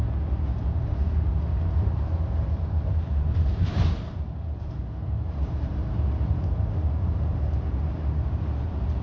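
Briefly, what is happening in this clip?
Steady low rumble heard from inside a moving car pacing a double-stack intermodal freight train: road noise mixed with the train's rolling sound.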